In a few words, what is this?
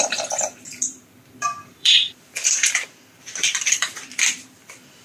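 pouring liquid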